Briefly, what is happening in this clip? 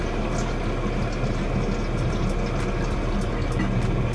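Toilet tank refilling through a newly installed fill valve.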